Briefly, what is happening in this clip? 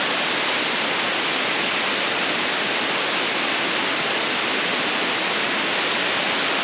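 The Uracher Wasserfall pouring down in unusually heavy flow: a loud, steady rush of falling water with no change in level.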